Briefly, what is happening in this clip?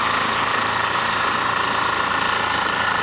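2004 Carlton SP4012 stump grinder running steadily at working speed while its cutter wheel grinds a stump down into chips. The grinding hiss swells at a few points as the wheel bites harder.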